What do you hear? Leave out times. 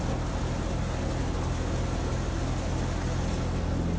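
Massey Ferguson 385's four-cylinder diesel engine running steadily under load, driving a PTO-powered wheat thresher. The thresher adds a dense, even noise over the engine's low hum.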